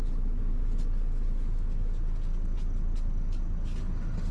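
A bus's engine running with a steady low rumble, heard inside the passenger cabin, with a few light clicks over it.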